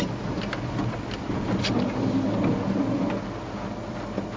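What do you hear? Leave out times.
A truck's engine running and road noise heard from inside the cab while driving in the rain.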